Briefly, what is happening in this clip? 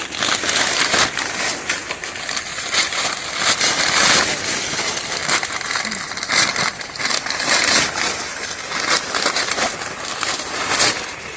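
Newspaper wrappings being pulled and torn off grape bunches on the vine: a dense, irregular crackling and crinkling of paper, with sharp rips here and there.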